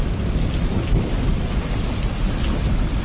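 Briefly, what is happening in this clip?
Heavy rain pouring steadily onto a lawn, trees and a paved patio.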